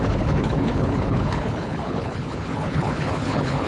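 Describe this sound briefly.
Rock crusher running.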